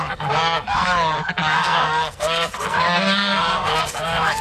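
A flock of domestic geese honking, with many calls overlapping one after another without a break.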